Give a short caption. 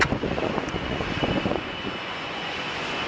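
An airliner's engines.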